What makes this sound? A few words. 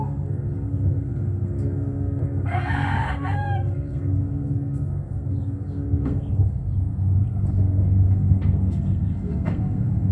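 rooster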